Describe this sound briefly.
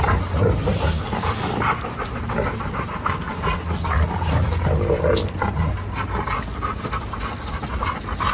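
Two giant schnauzers wrestling, growling in repeated low bouts and panting heavily, with short sharp scuffling and snapping noises.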